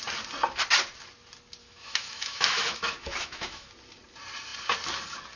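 A marker pen scratching a line around a rocket's coupler tube while the nose cone and coupler are turned in gloved hands. Irregular rubbing and scraping with a few light knocks.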